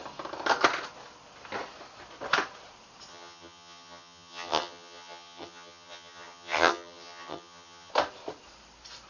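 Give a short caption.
Knobby mountain-bike tyre being worked onto a spoked wheel rim by hand: scattered sharp knocks and rubbing of rubber on the rim.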